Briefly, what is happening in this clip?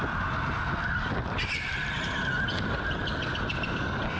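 OTL Storm electric go-kart at speed, its motor whining and the pitch rising and falling with speed through the laps, over a steady low rumble. Tyres squeal in bursts through the corners.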